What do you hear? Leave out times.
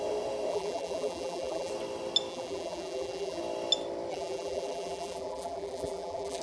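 A patient monitor's built-in strip-chart printer running steadily as it feeds out an ECG strip, a steady whine with a few faint ticks.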